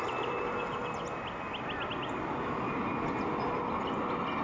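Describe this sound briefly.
Jet noise of an Alliance Airlines Fokker jet airliner's Rolls-Royce Tay turbofans on final approach, a rumbling roar with a steady whine growing louder as the aircraft nears.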